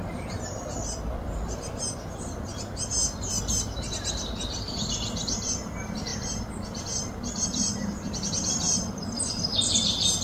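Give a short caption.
Birds chirping and calling, many short high calls, some sweeping down in pitch, over a steady low background rumble.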